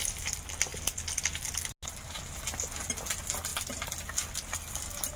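Banana-flower fritters frying in hot oil in a pan: a steady sizzle full of small crackles and pops. The sound breaks off for an instant a little over one and a half seconds in.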